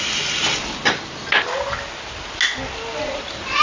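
Bathroom sink tap running, then shut off just under a second in, followed by three sharp clicks of small items being handled at the sink. A high, voice-like call starts near the end.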